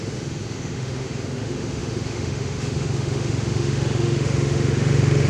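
An engine running at a steady pitch, a low drone that grows louder over the second half.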